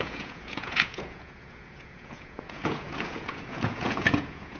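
Handling noises: rustling and a few light knocks as items are lifted out of a box of old books and prints.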